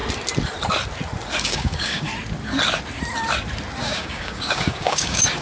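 Dogs scuffling about on loose gravel, stones crunching and clicking under their paws, with a brief whine from a dog about three seconds in.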